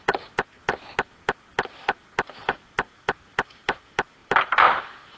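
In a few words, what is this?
tapping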